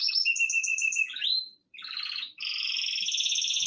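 Pet bird singing: quick high chirps, then a held whistled note that sweeps upward. After a brief pause comes a long, fast trill that fills the second half.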